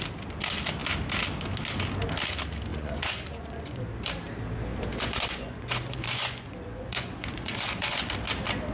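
Moyu Weilong 3x3 speedcube being turned fast during a timed speedsolve: rapid runs of sharp plastic clicks and clacks as the layers snap round, broken by short pauses.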